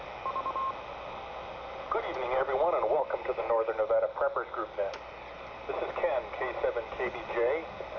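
Ham radio transceiver's speaker: steady receiver hiss, then a short broken beep about half a second in. From about one and a half seconds in comes a voice over the air, thin with no low end, as the net gets under way.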